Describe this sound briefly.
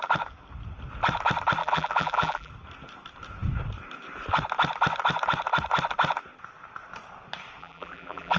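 Airsoft guns firing in rapid bursts of sharp clicking shots, several bursts with short pauses between them.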